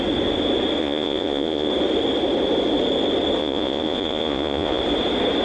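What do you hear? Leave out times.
Steady outdoor evening ambience: a continuous low, even rumble with a constant high-pitched insect trill over it, and no distinct events.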